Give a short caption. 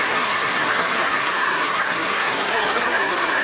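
O gauge three-rail model train running along the track, heard from on board: a steady rumble of wheels on rail with a faint steady whine.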